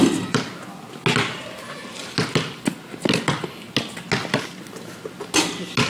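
Basketball bouncing on an asphalt driveway: about a dozen sharp, separate bounces at uneven spacing, the loudest right at the start.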